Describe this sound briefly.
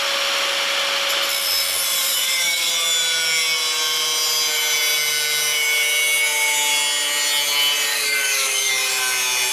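Electric angle grinder with a cut-off wheel cutting through sheet metal: a steady high motor whine that sags in pitch as the wheel bites into the metal.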